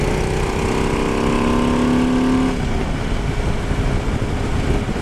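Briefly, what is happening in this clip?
Harley-Davidson motorcycle's V-twin engine accelerating through the gears, heard from a mic inside the rider's helmet.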